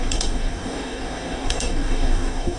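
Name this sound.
computer clicks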